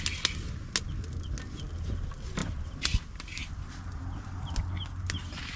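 Open wood fire crackling, with sharp irregular pops and snaps as dry branches are pushed into the flames.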